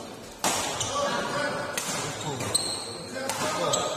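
Badminton rackets striking a shuttlecock during a doubles rally, about three sharp hits roughly a second and a half apart, echoing in a large hall, with spectators' voices underneath.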